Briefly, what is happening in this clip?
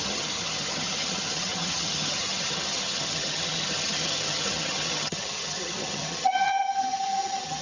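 BR Standard Class 2MT 2-6-0 steam locomotive No. 78022 moving slowly with a steady hiss of escaping steam.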